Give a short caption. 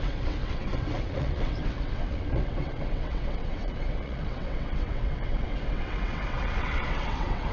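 Freight train of tank cars and empty covered hopper cars rolling steadily past a level crossing: a continuous rumble and clatter of steel wheels on rail.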